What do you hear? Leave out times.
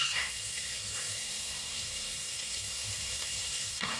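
Chopped garlic with cumin and mustard seeds sizzling in hot oil in a stainless-steel kadhai: a steady frying hiss, the tempering (tadka) stage of a dal. A few sharp clicks or knocks sound through it.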